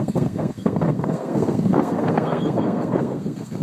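Strong Santa Ana wind gusting through a torn gazebo canopy, the fabric roof flapping and snapping irregularly with wind rumble on the microphone. The gust comes up suddenly just after the start and stays loud.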